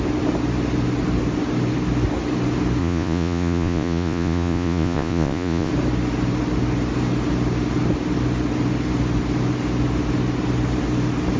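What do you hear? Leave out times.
Small passenger ferry's engine running steadily at cruising speed, a loud even drone heard from on board.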